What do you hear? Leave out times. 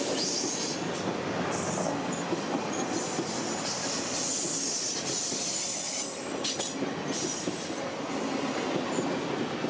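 Circus train passenger cars rolling past close by: a steady rumble of steel wheels on the rails with clicking over rail joints. Short high wheel squeals come a few times.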